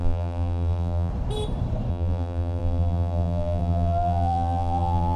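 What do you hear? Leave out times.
Motorcycle riding through city traffic: a steady low run of engine and road noise.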